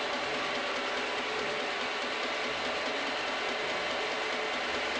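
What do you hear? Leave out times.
Geared-head milling machine running steadily with a whine of several steady tones from its spindle drive, as a small drill bores holes in a brass valve guide-cover.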